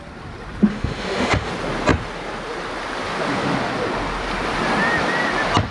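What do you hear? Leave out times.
Knife blades chopping strips of blackfish on a wooden cutting board and table: about six sharp knocks, spaced irregularly.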